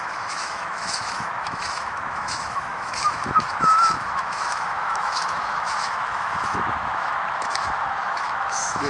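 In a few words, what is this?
footsteps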